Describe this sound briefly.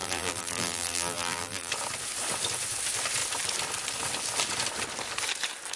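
Bicycle and trailer tyres rolling fast over a rough gravel and dirt track: a dense crunching and rattling.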